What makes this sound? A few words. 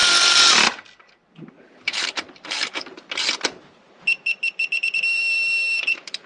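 electric ratchet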